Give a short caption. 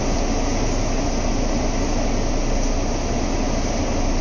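Steady in-cabin rumble of a Mahindra XUV700 automatic driving slowly, with the air-conditioning blower running on full.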